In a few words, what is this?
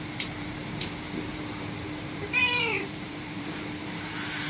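cat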